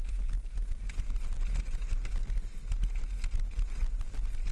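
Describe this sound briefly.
Wind rumbling over the microphone of a rider-mounted camera on a mountain bike descending dirt singletrack, with the tyres and bike rattling and knocking over bumps.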